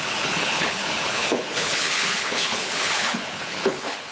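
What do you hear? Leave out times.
Henry cylinder vacuum cleaner running, its motor and suction making a steady airy hiss.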